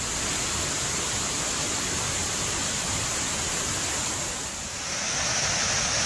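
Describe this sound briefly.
Waterfall and rocky stream rushing.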